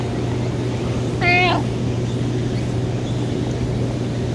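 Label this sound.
cat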